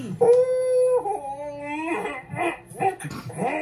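A high-pitched voice lets out a long wail, held on one note for about a second, then wavers and slides up and down like a whimper.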